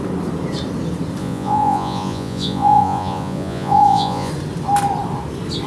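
A bird repeating a short, clear, slightly falling note five times, about once a second, with fainter high chirps from other birds over a steady low background hum.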